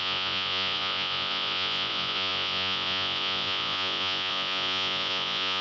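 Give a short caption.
Heavy rain falling: an even, steady hiss.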